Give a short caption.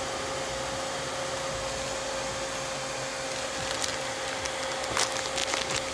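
Lada VAZ-21074 being driven.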